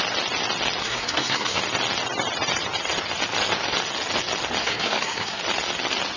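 Heavy rain falling on floodwater and wet pavement: a steady hiss made up of a dense patter of small drop impacts.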